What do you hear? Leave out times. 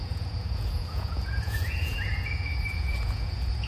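Evening insect chorus: a steady high drone.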